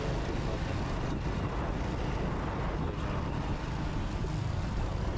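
Steady traffic and riding noise among motor scooters on a city street: an even low rumble with a rushing hiss over it, with no breaks.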